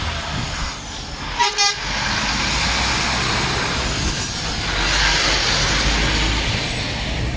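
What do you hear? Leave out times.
Lorries drive past with their diesel engines running, and their drivers sound the horns in short toots.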